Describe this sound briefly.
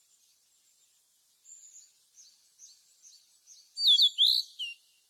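A songbird singing.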